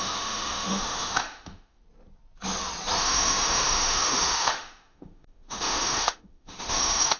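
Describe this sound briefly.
DeWalt cordless drill with a 3 mm bit boring a row of small holes through a pine floorboard.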